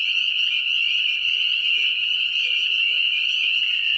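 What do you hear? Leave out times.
Dense chorus of spring peepers: countless short, high peeps overlapping into one steady, shrill wall of sound.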